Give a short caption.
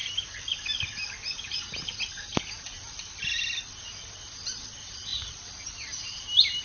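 Steady high-pitched insect trill, like a cricket's, with a bird calling several times in short runs of quick, sharp repeated notes.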